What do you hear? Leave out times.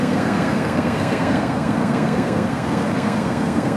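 Steady wind rumble on an outdoor camera microphone, level throughout.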